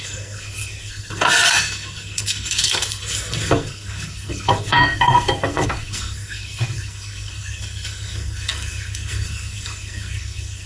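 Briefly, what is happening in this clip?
Steel hydraulic roller camshaft being slid and turned by hand into a Holden 308 V8 block, its lobes and journals knocking and clinking against the block and cam bearings at irregular intervals with a short metallic ring.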